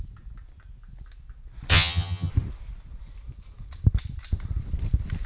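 A single loud, sharp crack about one and a half seconds in, with a short fading tail, after faint ticking and before a few low thumps.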